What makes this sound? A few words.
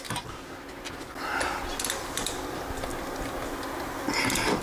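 ratchet wrench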